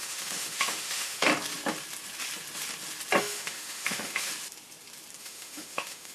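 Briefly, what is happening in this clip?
Food sizzling in a hot frying pan while a utensil stirs and scrapes it, with frequent short clicks and taps against the pan. The sizzle's loudness jumps abruptly a few times.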